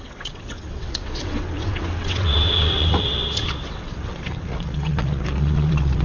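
Hand-eating sounds: chewing and tearing of paratha flatbread, with frequent small clicks and taps of fingers and food on steel plates. A low rumble swells beneath it about one and a half seconds in and again near the end, and a thin, steady high tone sounds for about a second midway.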